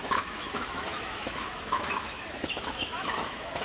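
Pickleball paddles striking plastic balls on several courts at once: irregular sharp pops, several a second, over a murmur of voices.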